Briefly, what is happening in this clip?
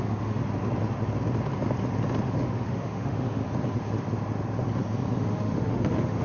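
Steady low engine drone and road noise heard from inside the cabin of a moving vehicle.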